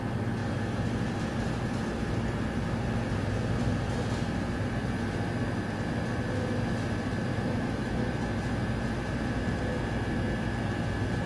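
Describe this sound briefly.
Steady hum of lab instruments and their cooling fans, with a constant high whine and a few scattered sharp clicks.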